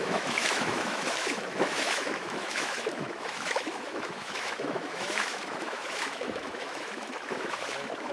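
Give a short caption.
Steady rushing noise of river water and wind on the microphone.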